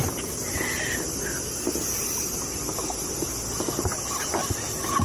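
Fishing rod and spinning reel being worked on a plastic kayak: scattered light clicks and knocks over a steady high hiss.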